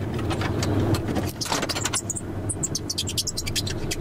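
Small metallic clicks and clinks as a loose cast iron window handle and its little fittings are worked free from the frame by hand, coming thickest in a quick flurry about one and a half seconds in.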